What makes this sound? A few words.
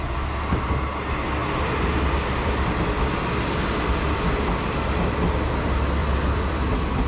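diesel train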